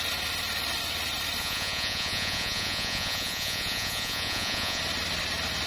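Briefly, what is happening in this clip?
Homemade band sawmill running steadily while its blade rips a log slab lengthwise into battens: a constant low hum with an even hiss of cutting over it.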